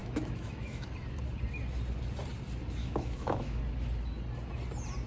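Cardboard sheet handled and pressed against a metal gate: light rustles and knocks, with two sharper taps about three seconds in, over a steady low background hum.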